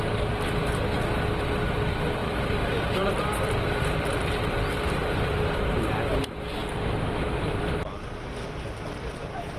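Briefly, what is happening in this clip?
Loud steady outdoor din of a running vehicle engine's rumble mixed with crowd chatter.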